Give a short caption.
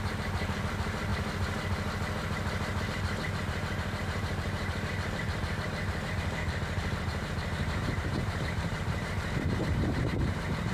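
Caterpillar C12 inline-six diesel in a 1999 Kenworth T800 idling just after a cold start at −12 °F without a block heater.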